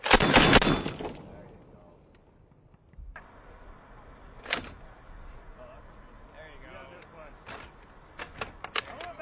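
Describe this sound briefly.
Mk 19 40 mm automatic grenade launcher firing a short burst of several shots in quick succession, loud, with a trailing echo. Later, a few scattered sharp cracks over background noise and voices.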